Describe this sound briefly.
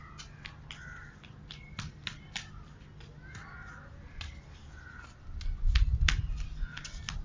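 Crows cawing several times, short harsh calls, over scattered sharp ticks and clicks.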